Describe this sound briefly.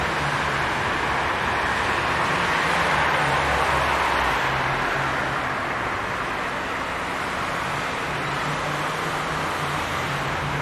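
City traffic on a rain-wet street: a steady hiss of tyres and rain over a low rumble of engines, slowly swelling and easing.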